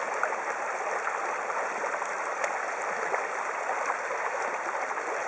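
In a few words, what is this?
river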